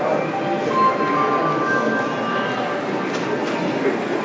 Breda, Nederlands - Breda station
During the time of a delayed train, sounds of the Breda station. Entering the station, people talking about the delayed trains, noisy sounds of the gates, and after this, a long ballet of passing trains, accompanied with endless announcements.